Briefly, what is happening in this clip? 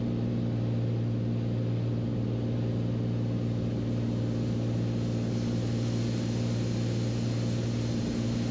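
Steady drone of a Beechcraft A36 Bonanza's piston engine and propeller, heard inside the cabin in cruise.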